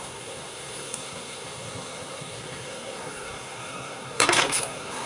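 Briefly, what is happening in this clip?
Hot-air rework station blowing a steady airy hiss with a hum over an iPhone 5s logic board, heating it to lift the U2 charging chip.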